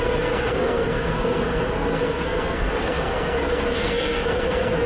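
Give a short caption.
Steady city street noise with a continuous mechanical hum, typical of a train running on an elevated railway line.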